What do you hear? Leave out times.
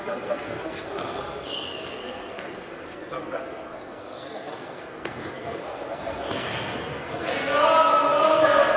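Indoor futsal play in an echoing sports hall: shoes squeaking on the court floor and the ball being kicked, with players calling out.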